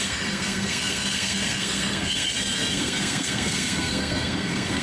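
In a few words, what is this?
freight train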